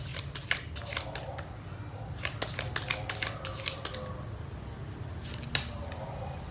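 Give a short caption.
A deck of playing cards shuffled by hand, the cards snapping against each other in quick runs of clicks, three spells of shuffling with short pauses between.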